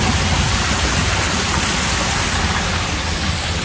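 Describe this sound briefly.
Steady, even hiss of outdoor background noise with a low rumble underneath.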